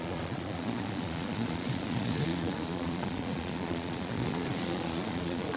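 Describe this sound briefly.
City street sound heard while walking: scattered sharp clicks and steps on wet pavement, voices of passers-by, and traffic.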